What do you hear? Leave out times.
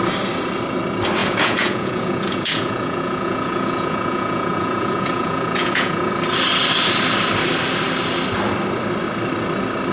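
Oxygen concentrator humming steadily with a constant tone, while small metal tools click and knock now and then. Three brief swells of hiss.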